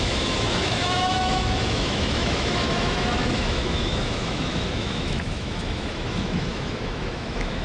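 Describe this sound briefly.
0 Series Shinkansen train pulling out along the platform and running past, a steady rumble of wheels on rail with a low hum and a faint high whine.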